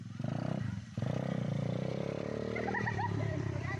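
A small ATV (quad bike) engine running under throttle as the ATV drives up a dirt track, its pitch rising slowly. It dips briefly about a second in, then picks up again.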